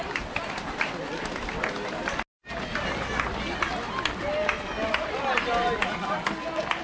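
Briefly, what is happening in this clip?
Many runners' footsteps slapping on a tarmac road, with voices of runners and spectators talking and calling out.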